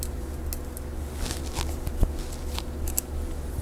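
Soft rustling and scattered light clicks of a knitted hat and clothing being handled and pulled on, over a steady low hum.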